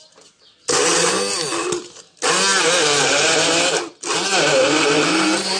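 Handheld immersion blender running in a plastic beaker, grinding honeycomb. It starts about half a second in and runs in three bursts with brief pauses between them, its motor pitch wavering.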